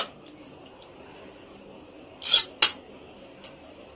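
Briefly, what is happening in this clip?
Steel spoon clinking and scraping against a stainless steel tiffin box while stirring prawns in a thick paste. The strokes are scattered single clinks.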